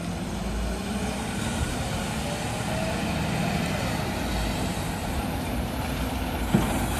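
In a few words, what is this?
refuse truck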